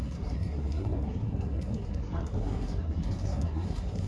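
Steady low running noise of a tram in motion, heard from inside the passenger car.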